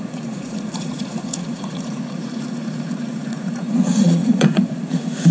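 Just-boiled water poured from a stainless steel kettle into a mug, then the kettle set down with a sharp clunk about four seconds in, over a steady low hum.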